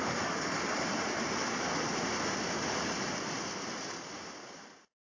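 Sea surf breaking and washing up a sandy beach, a steady rush of water that fades out over its last second or two and stops about four and a half seconds in.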